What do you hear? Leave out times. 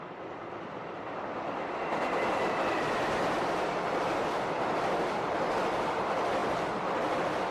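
JR Freight freight train approaching and crossing a railway bridge.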